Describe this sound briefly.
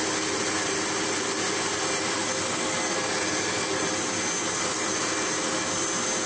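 1998 Sebo Automatic X1 upright vacuum cleaner running steadily with its hood off, a motor hum and whine over airflow noise.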